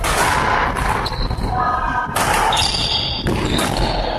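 Badminton play in an echoing sports hall: repeated sharp racket strikes on the shuttlecock and quick footwork on the wooden floor.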